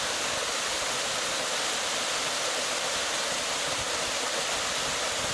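Small mountain waterfall cascading over rocks: a steady, loud rush of falling water.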